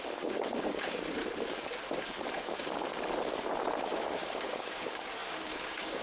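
Wind buffeting the microphone and road noise from a mountain bike rolling along an asphalt street, with irregular crackling and rattling.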